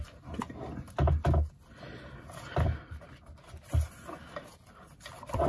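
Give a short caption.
Irregular knocks and rustling as a small wooden box of paper labels is set down and rummaged through.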